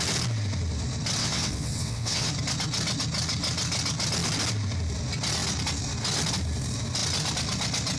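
Carbureted Chevrolet small-block V8 running just after starting, its speed rising and sagging unevenly several times instead of holding a steady idle. The uploader puts this down to the engine not getting enough fuel from the Holley carburettor.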